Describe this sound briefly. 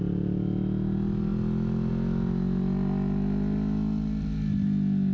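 Kawasaki Vulcan S's 650 cc parallel-twin engine through a Delkevic 550 mm slash full exhaust, heard from on the bike while riding.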